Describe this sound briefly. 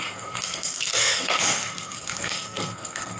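Cardboard shipping box being opened by hand: irregular crackling, scraping and tapping as the packing tape and flaps are pulled.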